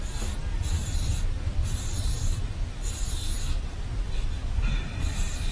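Aerosol spray paint can hissing in five short bursts, each half a second to a second long, as thin lines are sprayed onto a wall, over a low rumble.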